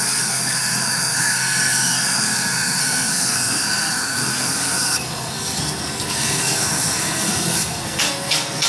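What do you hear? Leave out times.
Stick (arc) welding on steel angle iron.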